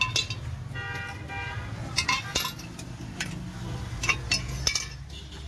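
Steel ladle clinking against metal water pots and a small metal cup as spiced panipuri water is scooped and poured, several sharp clinks, over a steady low rumble of street traffic. A vehicle horn sounds briefly about half a second in.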